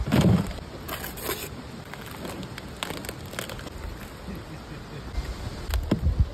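A whole roasted pig being handled and pulled apart by hand on a folding table: a heavy thump about half a second in as the pig is flipped onto the tabletop, then scattered crackles, and a burst of crackling and tearing of crisp skin and meat near the end.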